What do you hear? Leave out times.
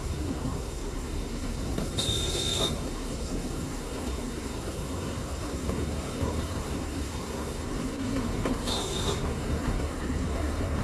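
Three short whistling hisses.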